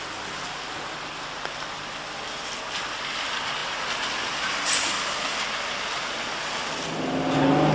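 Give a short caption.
Electric trolleybus pulling away in heavy rain: a steady hiss that grows louder as it comes closer.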